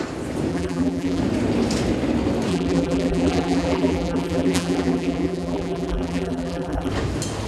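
Set pieces rolled across the stage floor during a blackout scene change: a steady low rumble of wheels with scattered knocks and clicks.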